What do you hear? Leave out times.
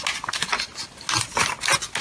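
A sheet of wrapping paper rustling and crinkling as it is folded by hand, with crisp scrapes as fingers press and run along the creases. The sounds come in irregular spells with short pauses between them.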